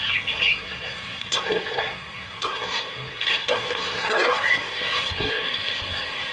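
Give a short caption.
A steel spatula clicks and scrapes against a metal karai as coconut-milk curry is stirred.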